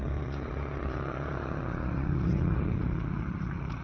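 A vehicle engine running at a steady low pitch, growing a little louder about halfway through and then easing off.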